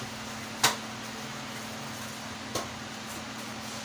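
Groceries being handled in a cardboard box: a sharp knock about a second in and a softer one near three seconds, as items are picked up and set down, over a steady low hum.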